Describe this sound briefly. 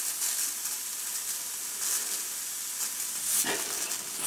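Steam hissing steadily from a homemade model steam engine that leaks quite a lot, as its flywheel is turned over by hand while the engine warms up and is not yet running on its own.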